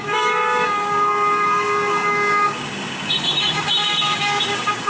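Car horns honking in support of a roadside protest that asks drivers to honk. One long horn is held for about three seconds, with a second horn joining briefly about half a second in, followed by a run of short toots.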